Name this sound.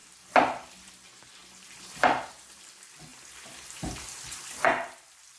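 knife chopping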